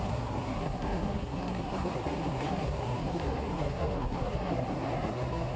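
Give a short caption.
Claas Lexion 420 combine harvester running while its header mows a standing crop for forage.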